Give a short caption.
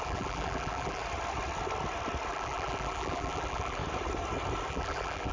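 Wind buffeting the microphone and tyre noise on asphalt from a bicycle riding along a road, with a faint steady high whine throughout.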